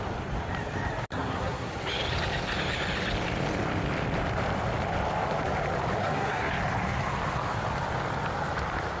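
Motorcycle engine, tyre and wind noise from a rider's camera while riding along a road. A brief cut-out comes just over a second in, and after it the noise is louder.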